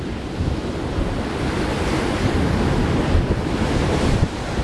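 Sea waves breaking against the shore, with wind noise on the microphone. The surf grows a little louder over the second half.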